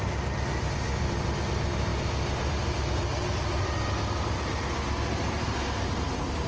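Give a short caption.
Inside a LiAZ 5256.45 city bus on the move.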